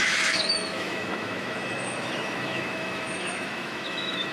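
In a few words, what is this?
ambience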